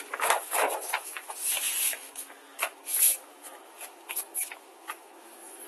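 Paper instruction booklet pages being turned and smoothed flat by hand: a run of short rustles over the first few seconds, thinning to a few soft ticks.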